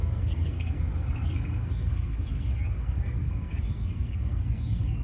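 Birds chirping faintly in the background, short scattered calls over a steady low outdoor rumble.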